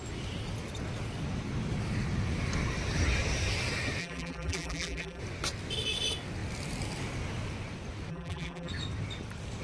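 Steady street traffic noise that swells around two and a half to three and a half seconds in as a vehicle passes. A short horn toot comes about five and a half seconds in, and a few light clicks sound just before it.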